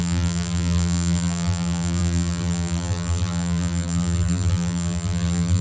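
An engine running steadily, like a motor vehicle idling, with a thin high steady tone above it.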